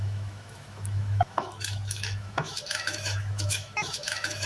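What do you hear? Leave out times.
A serving spoon clinking and scraping against ceramic plates as chicken in sauce is served onto rice: many short clinks and knocks, a few of them ringing briefly, over a steady low hum.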